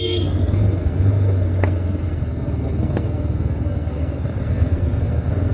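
TVS Apache RR310's single-cylinder engine running steadily at low revs while riding slowly. A short horn toot sounds right at the start.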